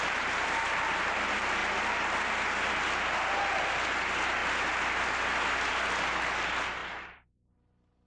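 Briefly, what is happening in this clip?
Audience applauding steadily.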